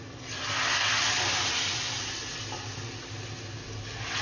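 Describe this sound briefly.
Hot oil with fried cumin poured from a frying pan into a pot of dal, sizzling as it hits: a tadka (tempering). The sizzle comes in three bursts.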